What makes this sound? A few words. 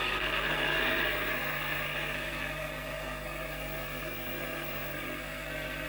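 engine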